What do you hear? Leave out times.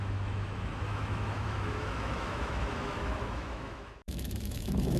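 Car driving in heavy rain: steady rain and wet-road noise inside the cabin.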